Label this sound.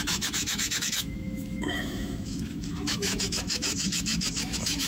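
nail brushing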